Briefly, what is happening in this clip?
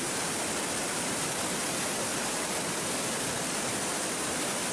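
Floodwater from a rain-filled lake pouring through open sluice gates into a whitewater channel below: a loud, steady rush of water.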